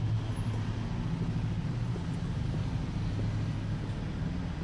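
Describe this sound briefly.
Steady low rumble of city traffic, with no distinct events.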